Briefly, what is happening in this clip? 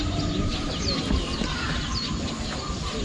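Outdoor rural ambience: birds chirping with many short falling calls over a low steady rumble.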